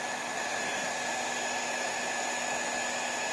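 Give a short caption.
Handheld hair dryer blowing steadily with a constant whine on top. It is warming a lettering sticker on the motorcycle's fuel tank to soften the adhesive for peeling.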